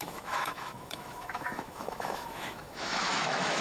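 Hammer strikes on tent pegs: three sharp knocks about half a second apart in the first second. Near the end comes a rising rustle of heavy canvas tent cloth being handled.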